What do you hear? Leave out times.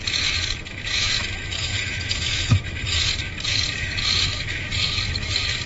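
Climbing gear and footsteps on a steel-grate suspension bridge.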